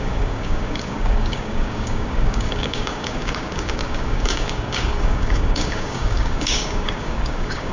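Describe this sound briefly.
A person biting and chewing jokbal, Korean braised pig's trotters, close to the microphone: irregular short smacking clicks of mouth and teeth, scattered throughout.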